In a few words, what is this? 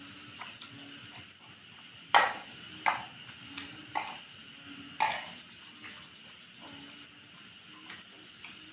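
spoon on plate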